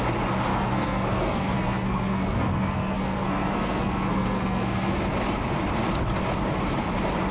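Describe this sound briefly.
Car driving along a highway: a steady engine hum with road and tyre noise, the engine note shifting slightly in pitch now and then.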